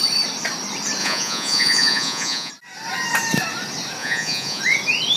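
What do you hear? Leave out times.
Small birds chirping and twittering in quick, varied calls, over a steady high drone.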